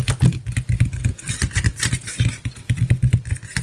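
An engine running with a rapid, uneven pulsing beat.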